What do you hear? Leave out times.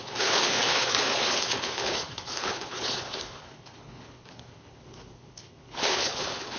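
Paper wrapper of a Subway footlong crinkling and rustling as the sandwich is unwrapped, in two spells.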